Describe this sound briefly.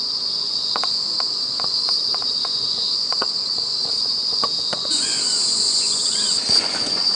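Steady, high-pitched drone of insects chirring.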